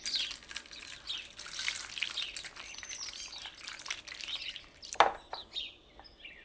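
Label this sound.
vegetable peeler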